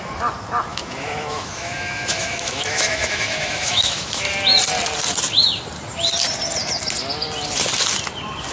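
Sheep bleating again and again, faint and wavering, with short high chirps in the middle of the stretch.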